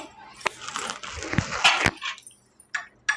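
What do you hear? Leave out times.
A metal spoon clicking and scraping against small glass bowls, several sharp clinks, with eating noises in between.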